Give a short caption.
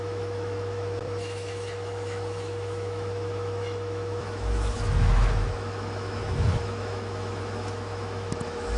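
Table saw with a 6 mm grooving blade running at a steady whine, with three stretches of cutting as a plywood board is pushed over the blade to cut a groove.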